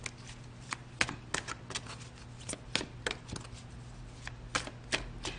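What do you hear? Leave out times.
A deck of tarot cards being shuffled by hand.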